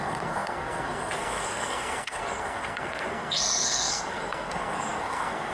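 Small songbirds giving short, high chirps again and again over a steady background hiss, with a few sharp clicks and a brief hissing burst about halfway through.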